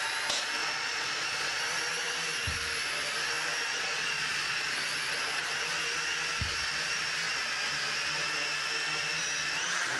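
Preo CX-003 toy quadcopter's four small motors and plastic propellers running flat out as it flies: a loud, steady, high whine. The whine winds down and stops near the end.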